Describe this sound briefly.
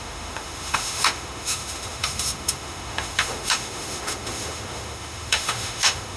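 Router on a router table running and cutting a groove along a wooden strip.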